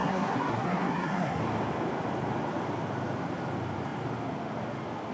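Street traffic noise: an even rumble of vehicles down the road, slowly fading.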